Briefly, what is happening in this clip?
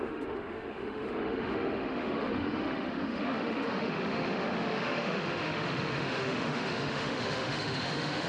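Jet engines of a formation of Aero L-39 Albatros jet trainers flying past, a loud continuous roar.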